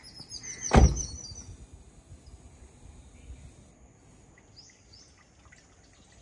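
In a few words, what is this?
car door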